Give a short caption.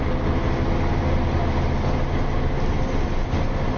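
Karosa ŠM 11 bus's diesel engine running as the bus drives, heard from inside the cabin, with steady road and body noise. The engine note shifts in pitch a few times.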